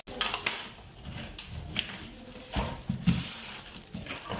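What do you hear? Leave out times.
Scattered short scrapes, rustles and knocks of a cardboard carton and its loose plastic packing strap being handled as the box is opened.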